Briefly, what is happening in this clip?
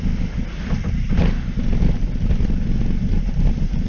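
Wind buffeting the camera microphone of a mountain bike descending a downhill trail at speed, mixed with the bike rattling over rough, brake-bumped ground.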